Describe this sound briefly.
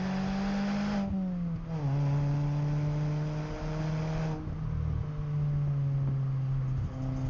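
Fiat Panda 100HP's 1.4-litre four-cylinder petrol engine heard through its Ragazzon aftermarket exhaust while the car is driven hard. The note climbs steadily in pitch under throttle and falls quickly several times between pulls, with rushes of noise as the revs drop.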